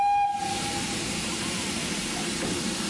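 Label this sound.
steam locomotive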